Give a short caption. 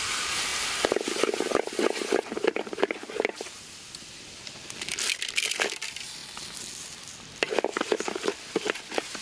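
Hot oil sizzling in a large metal wok, with a wooden spoon scraping and clattering against the pan in two spells of stirring.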